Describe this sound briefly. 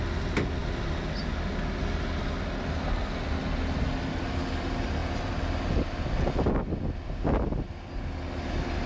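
LeeBoy 8515B asphalt paver's diesel engine running steadily, with occasional short knocks over it.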